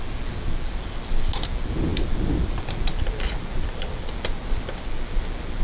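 Scattered light plastic clicks and ticks from a DJI Osmo Action camera being handled and picked at with the fingers, with one sharper click about one and a half seconds in.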